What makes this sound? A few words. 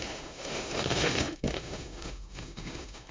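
jewelry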